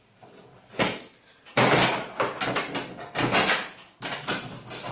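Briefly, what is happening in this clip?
Hand tools working bolts on the metal sprayer frame.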